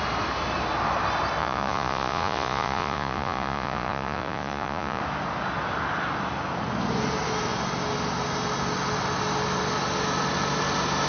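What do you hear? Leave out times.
Ride-on triplex reel mower running steadily as it cuts, its engine and spinning reels heard together.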